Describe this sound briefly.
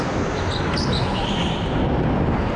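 Go-kart driven at speed around an indoor track, heard from the driver's seat: a steady, loud rumble of the kart with noise on the microphone and a faint higher whine that rises and falls.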